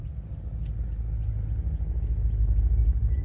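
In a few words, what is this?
cat purring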